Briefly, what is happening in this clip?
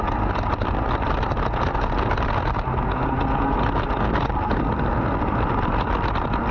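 Racing kart's two-stroke engine running hard and continuously, its pitch rising and falling slightly as the revs change.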